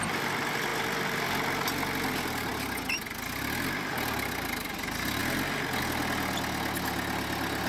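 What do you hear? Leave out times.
Heavy earthmoving machine's diesel engine running under changing load.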